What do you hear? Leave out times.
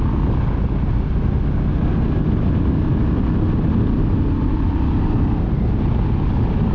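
Honda Shadow 750 ACE's V-twin engine running at road speed, heard from the rider's seat with wind rushing past.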